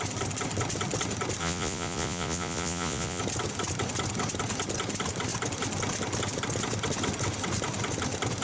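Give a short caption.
Yanmar A3 single-cylinder diesel engine running, with a rapid, even firing beat.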